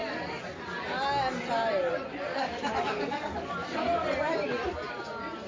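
Chatter of many people talking at once in a crowded room, overlapping voices with no single clear speaker.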